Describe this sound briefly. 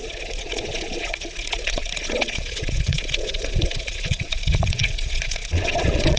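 Underwater sound picked up by a snorkeler's camera: a steady wash of moving water with bubbling and many scattered sharp clicks.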